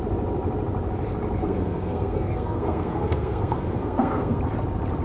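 Steady low rumble of harbour background noise, with a few faint ticks and one sharp click about four seconds in.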